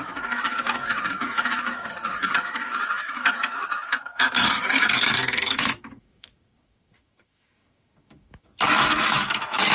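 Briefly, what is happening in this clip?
A plastic marble rolls and spins around the funnel dishes of a plastic marble run with a steady rolling whirr, broken by clatters as it drops through the centre holes and tubes.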